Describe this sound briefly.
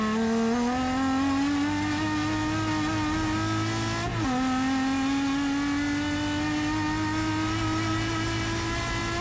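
Onboard sound of a TC Bonaerense Clase A race car's 4-litre six-cylinder engine under racing load.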